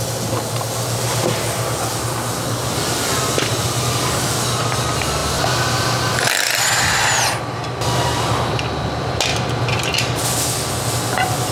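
Work on the car's brake and hub parts: tools knocking and clanking on metal over a steady low shop hum, with a louder burst of noise lasting about a second midway.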